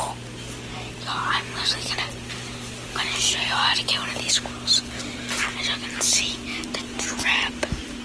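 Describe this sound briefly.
A boy whispering close to the phone's microphone, in short hissy phrases, over a steady low hum.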